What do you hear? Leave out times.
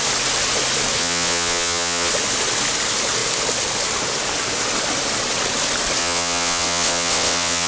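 Water rushing steadily over rocks in a small creek fed by a wet-weather waterfall, a constant even hiss with no breaks.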